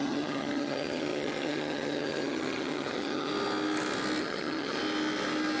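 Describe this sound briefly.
Woodmaster thickness planer running steadily while black walnut boards are fed through its cutterhead: a constant motor whine with the hiss of cutting.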